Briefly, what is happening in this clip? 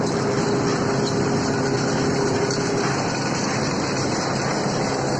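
Grain threshing machine running steadily.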